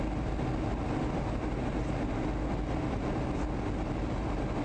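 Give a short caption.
Boeing 737-400 cabin noise in flight: the steady rush of airflow and the hum of its CFM56 engines, heard from a window seat.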